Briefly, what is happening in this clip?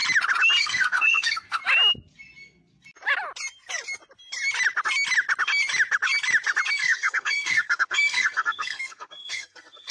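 A pair of grey francolins calling.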